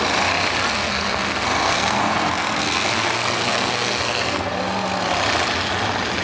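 Several demolition derby cars' engines running and revving together, their pitch rising and falling over a steady wash of noise.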